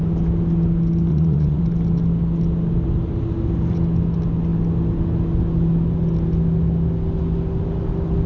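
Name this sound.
electric scooter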